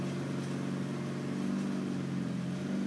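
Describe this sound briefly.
MTD 995 garden tractor's engine running steadily under load as it pulls a box grader over the drive, growing slightly fainter as the tractor moves away.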